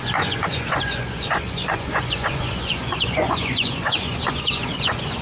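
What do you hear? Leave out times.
Newly hatched chicks peeping, a steady stream of short, high, falling cheeps.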